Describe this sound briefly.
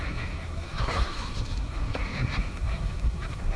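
Wind buffeting an action-camera microphone, a steady low rumble.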